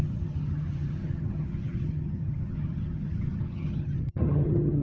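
Heavy wheeled military vehicles' engines rumbling steadily as the column drives. The sound cuts off abruptly for an instant just over four seconds in, then carries on.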